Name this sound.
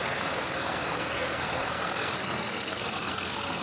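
truck engine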